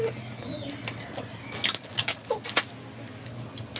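Paper being handled and masking tape pulled off its roll, giving a cluster of sharp crackles in the middle, over a steady low hum.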